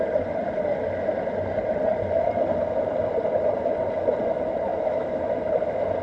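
Stream water rushing steadily over boulders, pouring and splashing around a person lying in the current.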